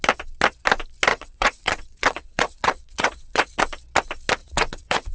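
Percussion: a fast run of sharp strikes, about five a second in a loose, uneven rhythm.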